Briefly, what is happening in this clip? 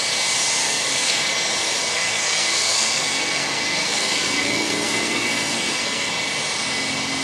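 The twin Honeywell HTF7350 turbofans of a Bombardier Challenger 350 business jet whining at taxi power.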